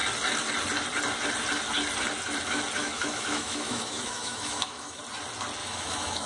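Water with sugar and salt boiling in a pan of tempering, with chillies and curry leaves in it, making a steady bubbling while the sugar dissolves.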